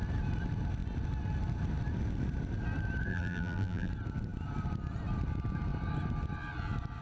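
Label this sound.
wind noise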